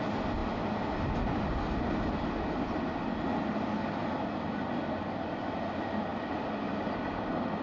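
Double-stack container train's well cars rolling away on the rails, a steady rumble and rattle of wheels that slowly fades as the last car moves off.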